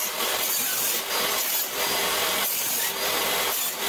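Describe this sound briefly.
A few light wooden knocks from small blocks being handled.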